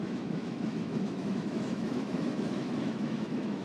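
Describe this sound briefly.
BNSF intermodal freight train rolling steadily past, a continuous rumble of railcar wheels with clicking over the rail joints.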